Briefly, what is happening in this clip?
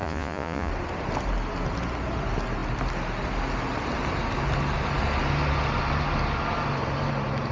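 Street traffic.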